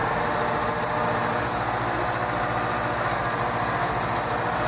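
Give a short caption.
David Brown 995 tractor's diesel engine running steadily under load as it pulls a three-bottom plow through the soil, heard from inside the cab.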